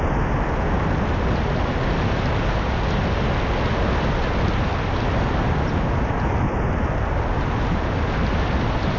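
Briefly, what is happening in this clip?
Steady road and wind noise of a car driving at speed, an even rush with no distinct events.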